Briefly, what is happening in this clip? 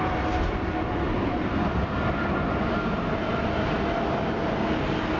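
Boeing 777-300ER's twin GE90 turbofans running at takeoff thrust as the airliner rolls, lifts off and climbs away.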